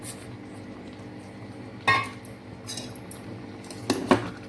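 Metal clinks and knocks as a steel bowl and spoon strike a metal pot while crumbled jaggery is tipped in: one sharp clank about two seconds in, then a few quick knocks near the end.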